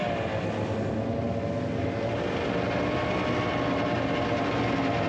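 Snowmobile engine running at speed, its pitch dipping slightly at the start and then holding steady.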